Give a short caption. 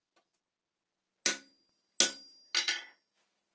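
Hammer blows on a hand-held top tool driving dimples into a hot steel bar on the anvil: sharp metallic strikes that each ring briefly. There is one blow.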